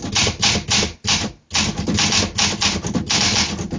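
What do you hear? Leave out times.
1963 Olympia SM7 manual typewriter being typed on: a rapid, continuous run of keystrokes.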